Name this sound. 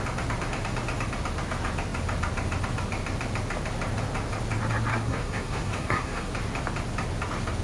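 bicycle freewheel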